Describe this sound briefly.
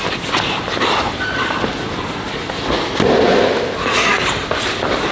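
Heavy strongman implements, a sandbag and a steel beer keg, being gripped, lifted and set down on a concrete floor, with about half a dozen sharp thuds spread through, in a large echoing warehouse. Shouted voices come and go over it.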